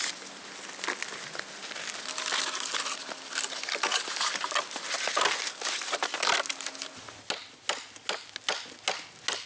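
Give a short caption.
Dry, weathered dead branches being snapped and broken off by hand: a long run of sharp cracks and splintering wood, many snaps in quick succession.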